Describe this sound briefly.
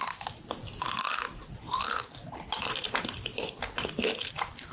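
Close-miked bites into a chocolate-coated ice cream bar: the hard chocolate shell with crunchy bits cracks and crunches in many sharp, irregular crackles, mixed with chewing.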